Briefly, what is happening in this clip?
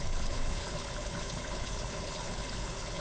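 A spring roll deep-frying in hot oil in an electric deep fryer.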